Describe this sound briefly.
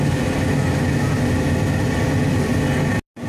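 Steady mechanical hum and rush of background kitchen machinery, with no distinct event.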